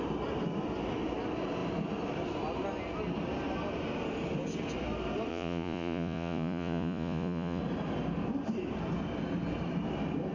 Istanbul, Besşiktaş, football fans watching the derby
Live broadcast of the football derby between Beşiktaş (this part of the city) and Fenerbahçe (other side of the Bophorus, Kadıköy). These locals support their team from this backyard, discussing a yellow card against Beşiktaş with the arbitrary on the tv screen.